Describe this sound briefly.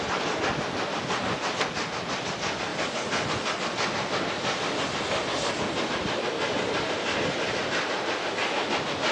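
Steam-hauled passenger train running, heard from a carriage window: a steady clatter of wheels over rail joints and rattling carriages, with a hiss of steam from the train's locomotive, ex-South Australian Railways 4-8-4 No. 520.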